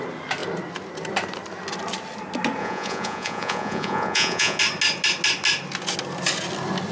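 Metal ladle working in a large stainless steel pot of thick rice pudding, with scattered scrapes and knocks. A little past halfway comes a quick run of about nine sharp, ringing metallic taps, the ladle knocking against the pot.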